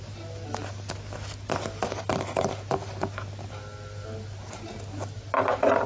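Light clicks and taps of small plastic toy figurines being hopped along and handled on a tabletop, in a cluster about two seconds in and again near the end, with a quiet room between.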